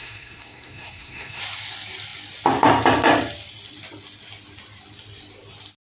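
Stuffed okra sizzling in oil in a nonstick kadai, with a steady high hiss. About three seconds in, a wooden spatula scrapes and knocks against the pan several times, the loudest sounds.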